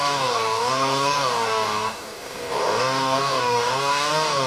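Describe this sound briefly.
Two-stroke chainsaw running.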